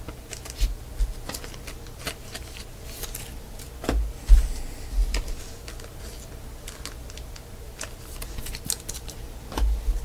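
Trading cards and pack packaging being handled on a tabletop: scattered light clicks and taps, with a couple of louder knocks about four seconds in and near the end.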